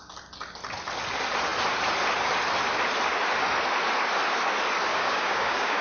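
Audience applauding: a few scattered claps at first, quickly building into full, steady applause.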